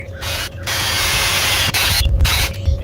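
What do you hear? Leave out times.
Cordless drill with a step drill bit cutting into steel channel iron.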